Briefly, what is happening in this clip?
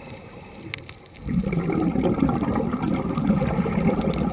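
Scuba diver's exhaled bubbles gurgling out of the regulator, recorded underwater.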